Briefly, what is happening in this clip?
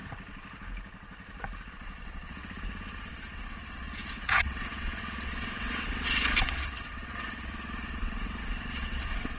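Dual-sport motorcycle engine running at low revs while the bike picks its way over a rough, rocky dirt track, with gravel crunching under the tyres.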